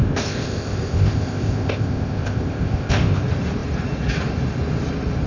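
Cabin noise of a city bus under way: steady low engine and road rumble, with a rise of hiss coming in about half a second in and a few short knocks or rattles near the middle.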